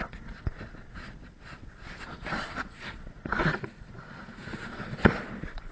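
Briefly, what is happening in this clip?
Handling noise from a camera on a moving dog sled as it is turned from the dog team round to the riders: irregular scrapes and sharp knocks.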